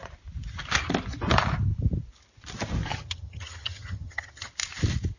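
Plastic bag rustling and crinkling as a small wrapped part is handled and unwrapped, with scattered clicks and light knocks of parts being moved.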